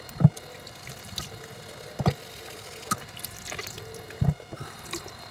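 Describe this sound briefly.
Makeup brush being washed by hand at a bathroom sink: a few sharp separate clicks while the brush is worked in the palm.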